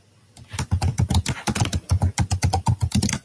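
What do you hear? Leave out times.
Typing on a computer keyboard.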